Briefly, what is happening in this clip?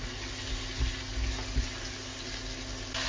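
Sliced shallots, chili and spices sizzling in hot oil in a nonstick wok while a silicone spatula stirs them.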